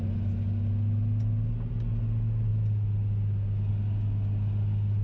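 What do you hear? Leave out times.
John Deere 8100 tractor's six-cylinder diesel engine running steadily under load, heard from inside the cab, as it pulls a Väderstad Carrier disc cultivator set deep in the soil.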